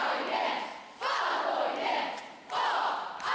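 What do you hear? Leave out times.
A cheerleading squad shouting a cheer in unison.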